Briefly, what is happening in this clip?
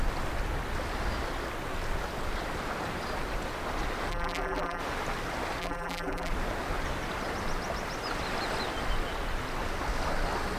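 Steady rush of moving water.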